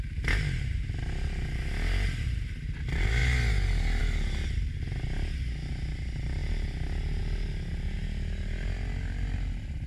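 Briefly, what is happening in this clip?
Dirt bike engine running through mud, revving up and falling back off again and again. Knocks and rattles come from the bike as it goes over the ruts.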